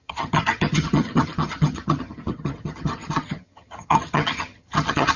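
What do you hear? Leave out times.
A handheld scratcher is rubbed rapidly back and forth over a scratch-off picture page, scraping away the coating in long runs of quick strokes with brief pauses.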